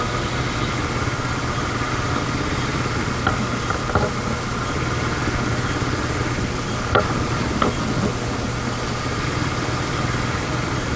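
Suzuki Gixxer motorcycle's single-cylinder engine running steadily while riding in city traffic, heard from on the bike. There are a few short, sharp sounds, the loudest about seven seconds in.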